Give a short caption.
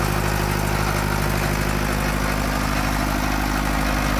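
Freshly overhauled Tata 709 four-cylinder diesel engine of a 40 kVA generator set running steadily at a constant speed.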